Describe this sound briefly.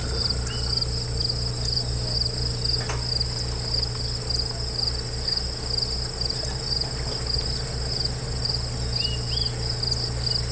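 A steady, unbroken chorus of insects trilling, with a low hum underneath and a few faint, brief bird chirps.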